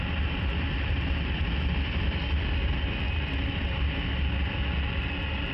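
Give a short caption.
Loaded iron-ore hopper cars of a long freight train rolling past on steel rails: a loud, continuous, steady rumble of wheels on track.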